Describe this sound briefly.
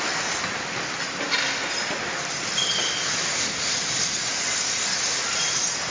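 Heavy demolition excavators handling iron scrap: continuous engine and hydraulic noise overlaid with metal grinding, clanking and knocking as the grapples grab steel scrap and drop it into a steel container, with occasional brief high metallic squeals.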